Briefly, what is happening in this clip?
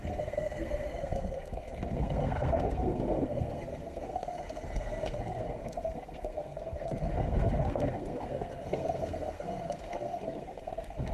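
A scuba diver breathing through a regulator underwater, heard dull through the camera housing: bubbles gurgle out on each exhale.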